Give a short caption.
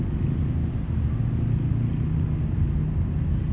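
Pickup truck engines running with a steady low rumble.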